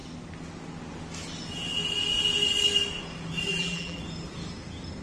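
A high-pitched squeal, held steady for about two seconds and then repeated briefly, over steady outdoor background noise with faint bird chirps.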